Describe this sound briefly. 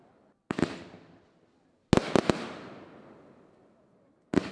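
Fireworks display.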